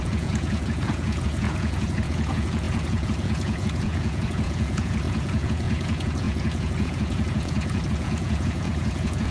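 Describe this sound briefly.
A gold-sand shaking table running: a steady low machine hum from its drive, with wash water splashing and flowing across the riffled deck.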